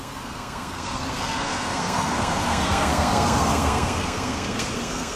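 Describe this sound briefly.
A road vehicle passing by.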